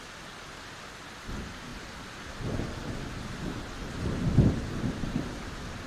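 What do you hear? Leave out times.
Steady rain falling, with rolling thunder.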